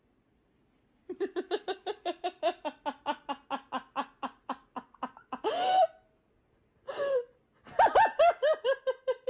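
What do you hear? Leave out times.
A person laughing hard: a long run of rapid, even "ha" pulses that slowly drop in pitch.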